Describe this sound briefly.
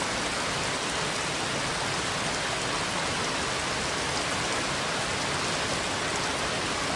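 Recorded rain falling steadily, an even hiss with no thunder or single drops standing out.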